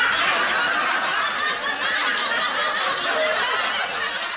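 Laughter, loud at first and fading away near the end.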